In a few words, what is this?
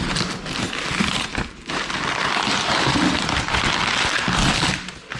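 packing paper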